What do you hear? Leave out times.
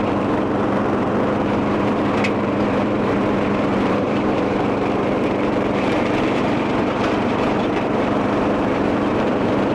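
The 12 hp single-cylinder Bolens lawn tractor engine running steadily under load as the tractor pushes through dense brush.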